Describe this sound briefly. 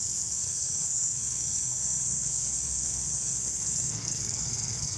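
Insect chorus: a steady, high buzzing that shifts slightly in pitch a few times, with a low steady rumble underneath.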